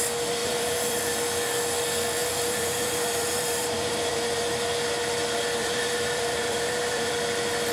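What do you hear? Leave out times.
Wood lathe running with a steady motor whine while a turning gouge cuts into the spinning spindle blank.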